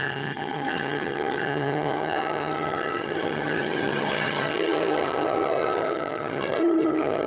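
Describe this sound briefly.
An NJ Transit passenger train's bilevel coaches pass close by, their wheels rumbling and clattering over the rails, with steady tones ringing above.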